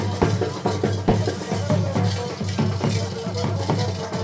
Rishikesh, Indoa, North Indian Wedding
the man who invited us after a while becamed our persecutor. Is not so easy to be guest here.